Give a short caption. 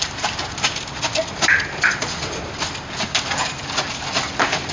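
A horse trotting under saddle on arena sand: a run of short, irregular hoofbeat clicks and knocks.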